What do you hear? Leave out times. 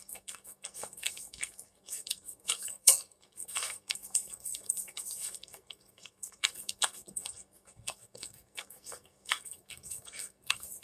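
Mastiff puppy eating dry kibble from a stainless steel bowl: irregular crunching and chewing with many sharp clicks.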